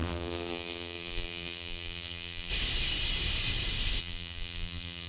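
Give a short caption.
A quiet hall with a few faint clicks.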